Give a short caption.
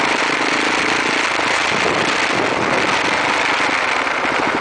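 A motorcycle riding in city traffic, heard from an on-board camera: a steady rush of wind and road noise over the running engine.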